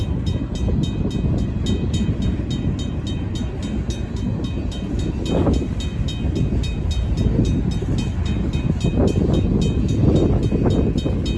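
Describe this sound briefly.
Freight cars, covered hoppers and tank cars, rolling past close by, their wheels rumbling and clattering steadily over the rails. Over it, a RACO mechanical crossing bell rings with even, rapid strokes.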